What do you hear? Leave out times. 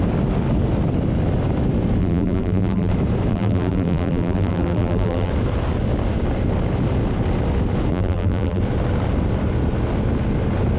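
Yamaha MT-07's parallel-twin engine running steadily at cruising speed, largely buried under heavy wind buffeting on the microphone.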